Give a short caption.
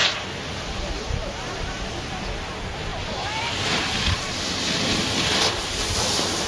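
Rushing wind noise on the microphone.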